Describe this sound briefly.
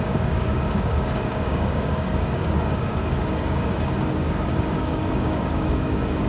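Volvo B7TL double-decker bus's diesel engine and drivetrain running at road speed, heard from inside the upper deck.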